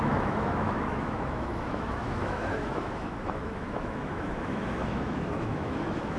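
City street ambience: a steady hum of distant traffic, with a faint tap about three and a half seconds in.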